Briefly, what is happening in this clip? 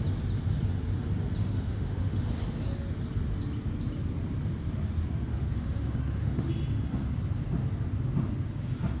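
Insects droning outdoors: one steady high-pitched tone that never breaks, over a low rumble.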